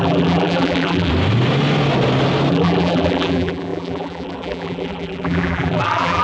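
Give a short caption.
Loud, dense rumbling and roaring, with low droning tones that rise in pitch several times.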